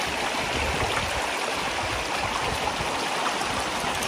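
Creek water running steadily over rocks and through a shallow granite pool, an even rush with no breaks.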